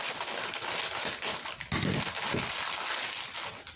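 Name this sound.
plastic packaging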